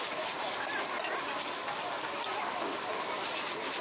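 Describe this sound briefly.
Chow mein noodles sizzling in a hot wok as they are tossed and stirred, with a steady frying hiss and scattered sharp clacks from the wok and utensil.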